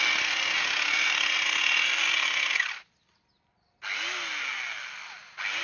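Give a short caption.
Angle grinder converted into an electric chainsaw with a bolt-on bar and chain, its motor running while the chain cuts through a tree branch. The motor's pitch repeatedly sags and recovers as the chain bites into the wood, and the sound breaks off briefly a few times.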